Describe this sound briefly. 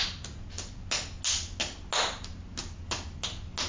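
A lump of soft clay slapped and banged between the palms while being twisted into a rounded, pointed form.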